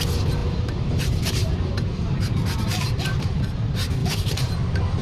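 Cleaver blade slicing and shaving the husk off a golden coconut: a series of short, crisp cutting scrapes, over a steady low rumble.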